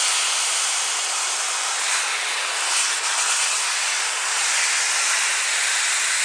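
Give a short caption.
Shelandy heated car and motorcycle blower dryer blowing air out of its hose nozzle onto a wet plastic running board: a steady, rushing hiss.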